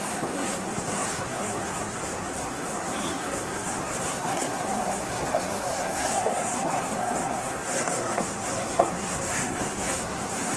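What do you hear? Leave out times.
A cloth duster rubbing back and forth across a whiteboard, wiping off marker writing.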